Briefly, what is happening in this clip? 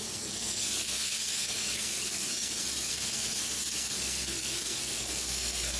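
Marlin steaks frying in hot coconut oil in a pan.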